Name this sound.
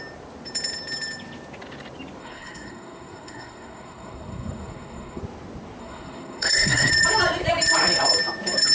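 bell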